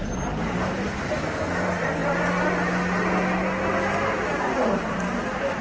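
A car engine revving and held at high revs as the car, stuck in snow, is pushed free; the engine note climbs a little at the start, holds steady, then falls away about four and a half seconds in.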